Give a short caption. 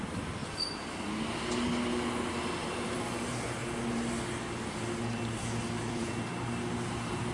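Diesel locomotive engine running with a steady, even hum as an Amtrak passenger train approaches slowly, mixed with general traffic noise.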